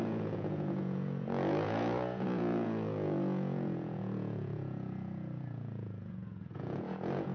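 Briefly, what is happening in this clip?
Honda Click 125i scooter's single-cylinder engine, breathing through a LeoVince Cobra aftermarket exhaust, being revved repeatedly.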